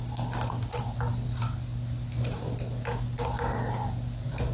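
Small screwdriver turning the mounting screws of Kluson Revolution locking tuners on a guitar headstock, a quarter turn each to snug them up: faint, irregular little clicks and ticks of metal on metal.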